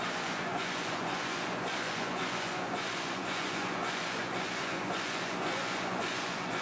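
Steam locomotive standing at a platform, blowing off steam in a loud, steady hiss that pulses at an even pace a little under twice a second, over a steady low hum.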